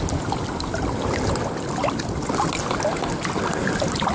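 Small campfire crackling quietly, with scattered irregular pops and snaps over faint low background noise.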